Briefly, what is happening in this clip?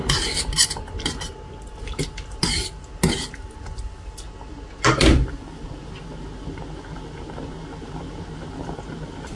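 Pots, dishes and cutlery clattering and scraping in a kitchen.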